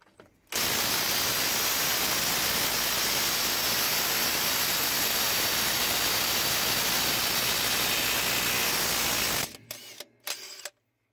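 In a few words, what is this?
impact wrench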